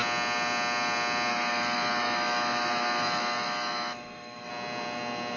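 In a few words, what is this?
hum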